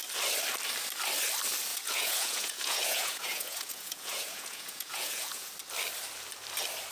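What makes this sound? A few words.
spatula stirring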